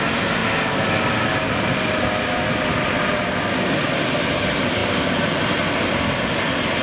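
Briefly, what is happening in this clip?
Airbus EC135 helicopter on the ground with its turbines running and main rotor turning: a steady whine and rotor whoosh.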